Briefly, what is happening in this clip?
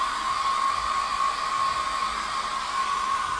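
Handheld hair dryer running steadily: a constant high whine over a rush of air.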